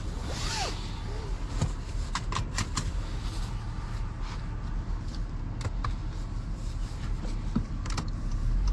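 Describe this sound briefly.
Inside the cabin of a 2020 Honda Pilot Touring.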